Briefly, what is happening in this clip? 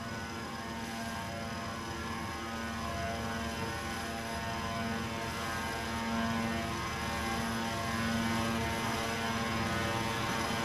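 Steady droning hum made of several held tones, slowly swelling louder throughout.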